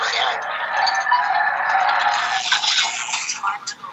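Coffee pouring into a cup, heard as the soundtrack of a demo clip played through a Bose TV soundbar: a steady splashing pour with little bass, easing off near the end.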